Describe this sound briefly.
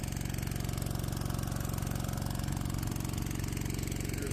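Small gasoline engine of a gold suction dredge running steadily at a constant speed, driving the dredge's water pump.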